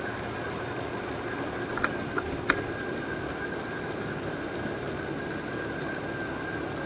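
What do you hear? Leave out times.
Robot vacuum running: a steady whirring hum from its motor and brushes.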